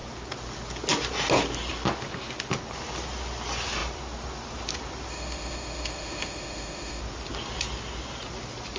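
Light clicks and taps of small 4-40 machine screws and lock nuts being fitted by hand through rod ends on a wooden robot arm frame, with two sharper clicks a little over a second in and a few scattered ticks after.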